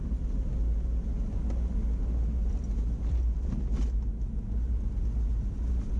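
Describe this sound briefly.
Off-road vehicle driving along a sandy, rutted dirt wash.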